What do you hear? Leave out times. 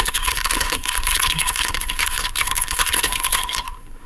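Typing on an aluminium-cased iKBC MF108 mechanical keyboard with clicky Cherry MX Blue switches: fast runs of keystrokes broken by short pauses.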